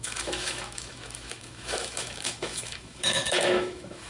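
Gift wrapping and metallic ribbon crinkling and rustling as they are worked at by hand to open a package, with small scattered clicks and the loudest crinkle near the end.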